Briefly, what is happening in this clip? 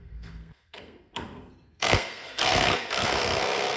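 Impact wrench loosening bolts on a scooter's variator cover: a short burst.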